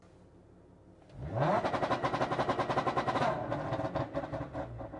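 Audi SQ5's supercharged 3.0 TFSI V6 idles, then is floored in park and revs up quickly about a second in. It then holds against a soft-cut launch-control limiter with a rapid, even stutter, the tuned ECU's catalyst-safe imitation of an ignition-cut two-step. Near the end it dies back down.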